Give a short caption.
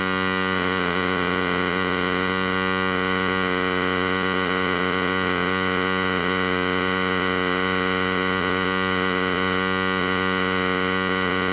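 MIG welding arc on a DIY CNC welding rig, laying one continuous bead: a steady electric buzz with hum that holds even and unbroken.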